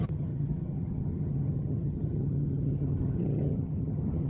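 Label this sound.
motorcycle engine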